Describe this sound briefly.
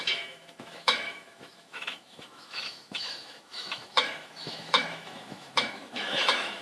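Trampoline springs squeaking and creaking under repeated bounces.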